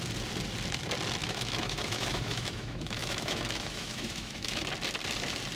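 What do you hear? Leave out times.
Heavy rain falling on a car's roof and windshield, heard from inside the car as a steady, even hiss.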